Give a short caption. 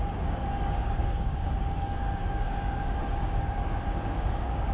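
A 3,000-watt electric bike's motor whining steadily at cruising speed.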